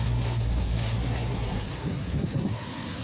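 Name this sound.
vehicle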